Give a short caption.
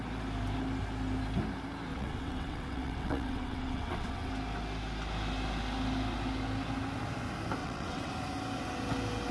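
JCB tracked excavator's diesel engine running steadily under load while the steel bucket digs into earth and rubble.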